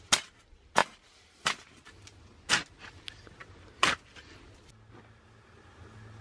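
Garden hoe chopping into loose soil, five sharp strikes at irregular intervals over about four seconds, then quieter.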